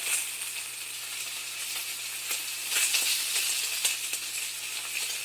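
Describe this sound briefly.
Steady crackling hiss with scattered clicks, over a faint steady low hum.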